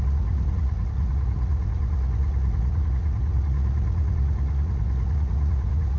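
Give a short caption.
Piper PA-28-161 Warrior's four-cylinder Lycoming engine running steadily at low taxi power: an even, low drone.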